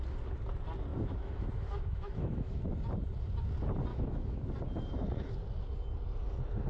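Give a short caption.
Heavy wind rumble on an action camera's microphone as a bicycle is ridden fast along a city road, with road traffic around it.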